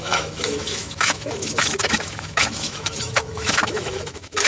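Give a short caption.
Metal spatula scraping and clicking against a metal baking sheet as baked empanadas are slid off it.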